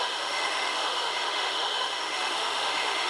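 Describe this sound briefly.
Engine sound of a remote-controlled model construction vehicle running steadily, with a repeating high beep and a few brief changes in pitch.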